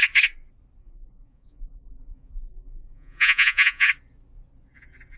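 Oriental magpie chattering: a quick run of four harsh, rasping calls at the start, another run of about five a little past the middle, and a fainter, shorter run near the end.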